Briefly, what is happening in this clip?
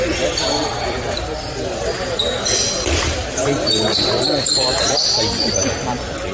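Sounds of table tennis play: the ball clicking off paddles and the table, and players' shoes thudding on the court floor.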